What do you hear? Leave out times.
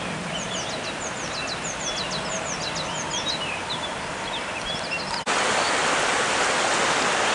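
Small birds singing in quick, high, repeated chirps over quiet open-air ambience.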